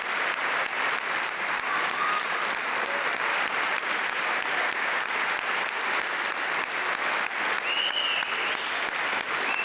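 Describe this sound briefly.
Large audience applauding steadily, with scattered shouts and whoops of cheering rising above the clapping.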